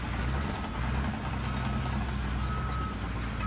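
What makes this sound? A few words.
truck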